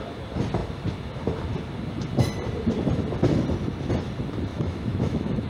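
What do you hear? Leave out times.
Passenger train running along the track, heard from an open coach door.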